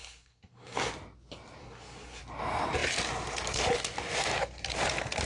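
Rustling and crinkling of a rolled diamond painting canvas being taken out of its clear plastic sleeve and unrolled, with many small crackles, starting about two and a half seconds in. One light tap comes about a second in, before the rustling.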